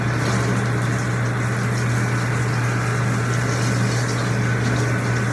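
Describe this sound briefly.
Handheld shower head spraying water as a dog is rinsed in a bathtub: a steady rush of water over a steady low hum.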